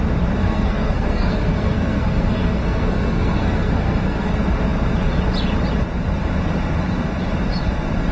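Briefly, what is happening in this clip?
House crows cawing a few times.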